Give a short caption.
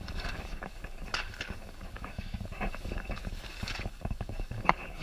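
A person crawling over rough lava rock: scuffing and scraping with scattered knocks and clatters of small stones, and breathing.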